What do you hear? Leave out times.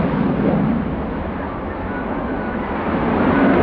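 Eurofighter Typhoon fighter jet's twin EJ200 engines in a hard 9G break turn in front of the crowd.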